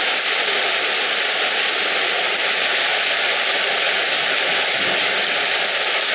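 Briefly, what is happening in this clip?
Torrential rain pouring down in a steady, dense hiss, slowly growing a little louder.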